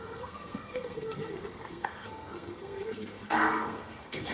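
After about three seconds of quiet, diced potatoes and onions frying in mustard oil in a kadai break into a loud sizzle about three and a half seconds in. A second burst near the end is the food being stirred with a spatula in the pan.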